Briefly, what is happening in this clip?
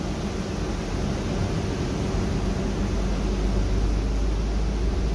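Cabin noise inside a 2014 Gillig trolley-replica hybrid bus under way: a steady drivetrain hum and road rumble.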